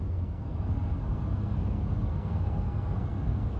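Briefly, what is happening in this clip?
Road noise heard inside a car moving at highway speed: a steady low rumble of tyres and engine with an even rushing hiss over it.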